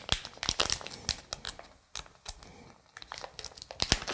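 Plastic package of soft-plastic shad lures being crinkled and torn open by hand: irregular crackling, busiest in the first two seconds, thinning out in the middle and picking up again near the end.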